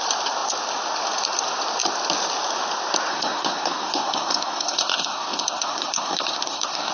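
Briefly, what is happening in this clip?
A hawfinch cracking and handling sunflower seeds on a tray feeder: irregular sharp clicks and taps of bill on seed and of seeds and husks on the tray, sometimes in quick runs of several.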